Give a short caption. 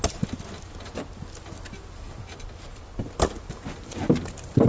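Split birch firewood thrown by hand from a trailer onto a woodpile.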